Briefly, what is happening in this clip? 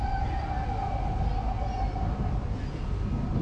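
Singapore MRT train running between stations, heard from inside the car: a steady rumble of wheels on the track.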